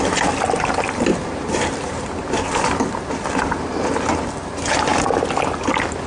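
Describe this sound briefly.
A spoon stirring thick, creamy pasta with freshly added Parmesan cheese in the stainless steel inner pot of an Instant Pot.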